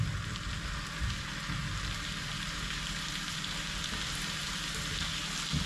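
Red rock cod fillets frying in butter in a pan, a steady sizzle with small crackles and spits. A light knock comes just after the start.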